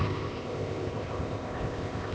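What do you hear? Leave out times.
Vehicle engine running with a rough low rumble and wind buffeting the microphone while on the move.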